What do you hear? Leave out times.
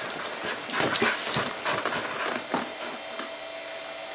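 German Shepherd puppy moving about and settling on a leather sofa: irregular scuffs and rubbing against the leather.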